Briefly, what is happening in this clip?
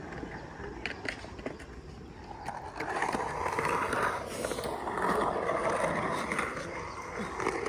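Skateboard wheels rolling across a concrete skatepark bowl.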